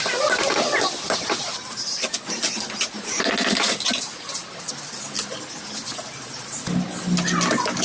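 Metal hand tools and engine parts clinking and rattling as a small single-cylinder engine's cylinder head is taken apart, with scattered sharp clicks. The loudest is a quick cluster of rattling clicks just under three and a half seconds in.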